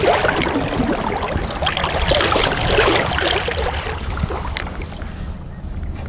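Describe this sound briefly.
Fast creek current rushing and splashing around a wader's legs, with a steady wash of water and occasional sharp little ticks.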